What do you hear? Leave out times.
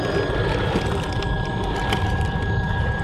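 Recorded truck-like engine sound playing from a mini speaker mounted in an RC Humvee crawler: a steady, unchanging drone, because the looped sound file does not follow the throttle.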